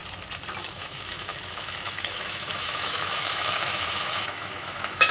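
Hot oil sizzling and crackling under freshly added moringa (drumstick) leaves and sautéed onions in a pan; the sizzle grows louder about halfway through, then drops back, with a brief sharp sound near the end.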